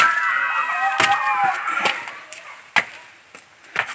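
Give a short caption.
A few sharp knocks of footsteps over loose stone blocks on a forest path.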